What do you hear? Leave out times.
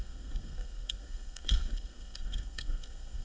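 Ice tools striking brittle frozen-waterfall ice.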